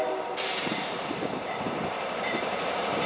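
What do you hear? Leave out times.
Multi-note horn of a GE C40-8 (Dash 8-40C) locomotive leading a freight train.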